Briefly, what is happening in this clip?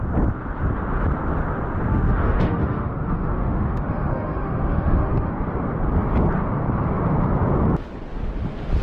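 Whitewater rapids rushing and splashing around a kayak, heard close up through a kayaker's action camera, with water and wind hitting the microphone and sharp splashes now and then.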